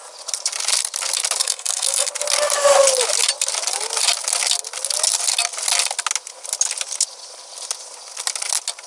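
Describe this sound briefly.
Old roof slates being stripped off a barn roof, clinking and clattering in irregular bursts of sharp clicks.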